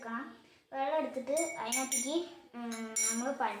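A metal spoon clinking against a drinking glass of soap solution as it is stirred, a few short ringing clinks between about one and a half and three seconds in.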